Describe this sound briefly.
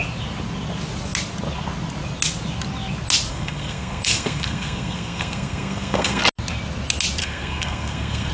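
Dry twigs snapping as kindling is broken by hand.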